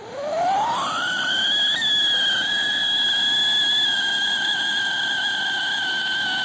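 Cock Brand siren anaar, a fountain firework, whistling like a siren. A shrill tone rises steeply over about the first two seconds, then holds steady over the hiss of the spraying sparks, and starts to drop right at the end.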